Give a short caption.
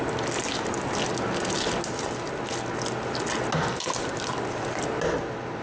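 Potato masher working boiled potatoes in a stainless steel pot.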